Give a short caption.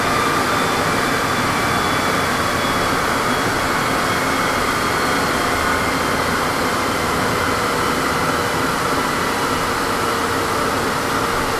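Car coasting down on a chassis dynamometer with the clutch engaged after a power run, the rollers, tyres and drivetrain spinning down: a whine whose pitch falls slowly over a steady rushing noise. This is the coast-down stage in which the dyno measures drivetrain losses.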